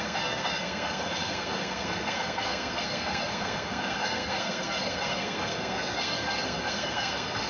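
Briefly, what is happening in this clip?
Freight train of railway tank cars rolling steadily past, its wheels running over the rails in a loud, even, continuous rumble.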